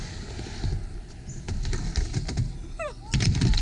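Skateboard wheels rumbling as the board rolls down and around a wooden berm ramp. Near the end a run of loud clattering knocks as the rider bails and the loose board tips over on the ramp.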